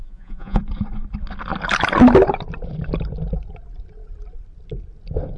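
Sea water splashing and gurgling around a handheld camera as it is dipped from the surface under water, with scattered knocks and one loud splash about one and a half seconds in.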